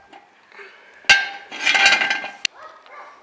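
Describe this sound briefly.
Metal jack stands clanking as they are handled and set down on a concrete floor: a run of sharp metallic knocks that ring on briefly.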